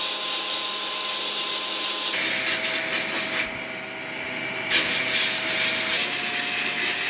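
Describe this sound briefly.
Electric power tool running, a steady motor hum with a harsh hiss over it. The pitch of the hum changes abruptly a few times.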